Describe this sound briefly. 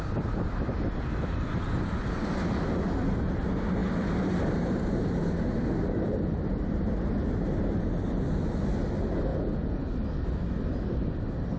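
Freight cars of a Canadian National manifest train rolling past: a steady rumble of steel wheels on the rails.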